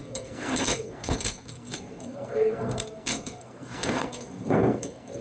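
Hand embroidery: a needle and thread drawn through stiff cross-stitch cloth in a plastic hoop, making several short, faint swishes with small clicks between them.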